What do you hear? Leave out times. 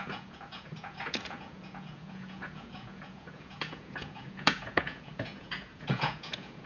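Irregular clicks and taps of a kitten's paws and claws on a tabletop and against a plastic spinning-butterfly cat toy, with a faint steady hum beneath.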